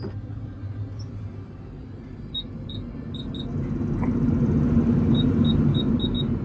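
Climate-control panel in a Komatsu machine's cab beeping at each button press: four short beeps, then five more. Meanwhile the cab's blower fan rises to a loud rush and falls back, over a steady low engine hum.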